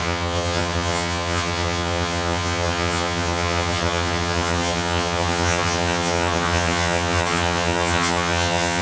Sherwood Forest - Idle Rain
A common Northwest rainshower is caught out an open window. Water falling through the trees mixes with more splattering on the deck, and sudden rushes as water in the gutters overcomes the pine needles and washes down the downspouts. Wind gusts occasionally pick up the intensity. Meanwhile, daily commerce continues unabated in the background.
Major elements:
* Rain falling on the trees, deck and ground
* Distant traffic
* Jet airplane
* Train (2 miles west)
* Edmonds-Kingston ferry horn (2 miles west)
* Furnace vent